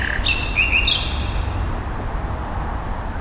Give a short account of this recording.
handheld Zoom H1, 10pm in april 2014, next to u-bahn-station heinrich-heine-straße, warm weather with light drizzle